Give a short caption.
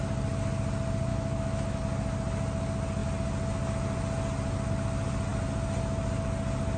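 Small wooden river boat's engine running steadily under way.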